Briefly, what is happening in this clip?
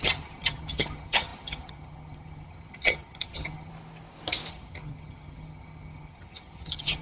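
A tarot deck being hand-shuffled.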